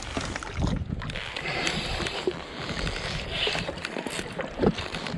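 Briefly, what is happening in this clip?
Water lapping and splashing against a jet ski's hull, with wind buffeting the microphone and a few irregular knocks.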